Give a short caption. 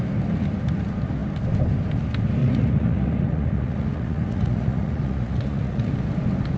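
Steady low rumble of road and tyre noise heard inside a car's cabin, driving on a wet highway in the rain.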